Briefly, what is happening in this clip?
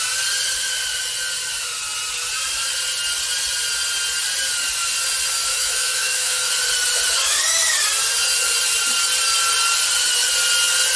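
Small FPV drone flying indoors, its motors and propellers giving a high whine that wavers in pitch as the throttle changes.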